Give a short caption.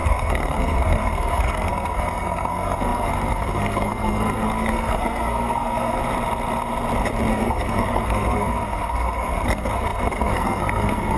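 Racing kart engine running hard at speed, recorded close up from the kart's rear, with a steady heavy low rumble.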